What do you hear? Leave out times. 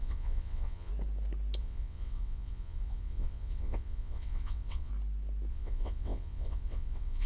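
Close-miked biting and chewing of a cookie dipped in nut cream, with scattered crunches and wet mouth clicks. A steady low hum runs underneath.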